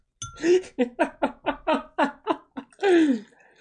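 A man laughing: a quick run of short, high-pitched 'ha' sounds, ending in a longer falling laugh.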